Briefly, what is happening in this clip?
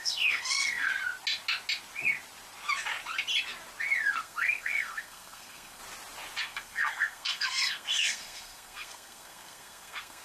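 Male budgerigar warbling: a long, busy stream of chirps, clicks and gliding whistles, which in this bird mixes in mimicked calls of other budgies and starlings and the whistles and water-gurgle sounds of grey parrots.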